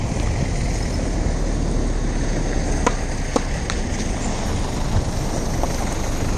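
Two sharp tennis-ball strikes on a racket or court about half a second apart, a fainter click just after, over a steady low background rumble.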